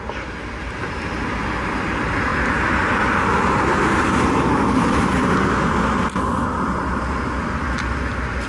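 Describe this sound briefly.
Airbus A319's twin jet engines at taxi power.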